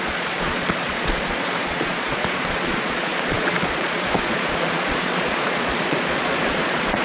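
Steady rush of creek water, with a hiker's footsteps on the dirt and rock trail as light, irregular taps and one sharper click near the end.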